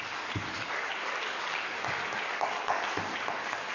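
Audience applauding: a dense patter of many hands clapping, with a few sharper single claps standing out.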